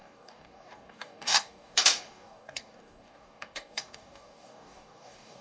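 Sharp metallic clicks and clinks of loose steel bolts and an Allen key being handled as the bolts come out of a Harley primary cover, the two loudest about one and a half seconds in, then a few lighter ticks. The sound cuts in abruptly after half a second of dead silence.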